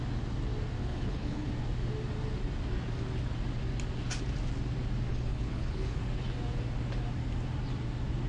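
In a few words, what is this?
rumble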